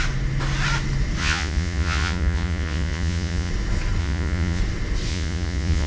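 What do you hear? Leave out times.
Cloth rag wiping the drive belt of a crankshaft balancing machine, a few quick rubbing strokes, cleaning off residue that could make the belt slip.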